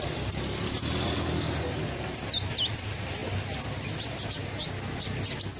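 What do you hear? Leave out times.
A caged songbird chirping: rapid short high chirps with a couple of falling whistled notes, over a steady low background rumble.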